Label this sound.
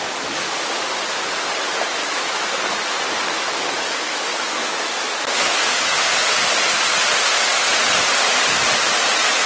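waterfall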